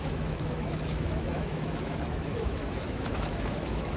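Steady street traffic noise with a low hum that stops shortly before the end.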